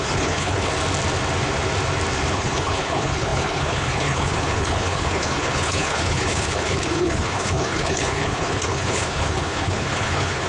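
A steady mechanical hum with a low rumble, with faint clicks of chewing a sandwich now and then.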